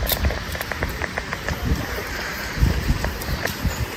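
A corgi's paws and a person's footsteps on a paved walkway: small irregular clicks and taps over a low, uneven rumble.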